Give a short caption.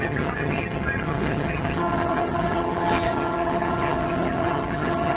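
Diesel locomotive running, heard from inside the cab.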